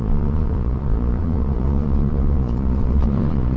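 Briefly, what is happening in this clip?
Inside the cabin of a 2023 Subaru BRZ cruising at steady highway speed: its 2.4-litre flat-four engine runs evenly under constant tyre and road noise, with no shifting or revving.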